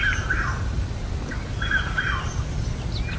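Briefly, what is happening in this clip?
Eastern whip-poor-will singing faintly.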